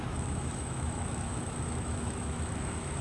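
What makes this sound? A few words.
ambient noise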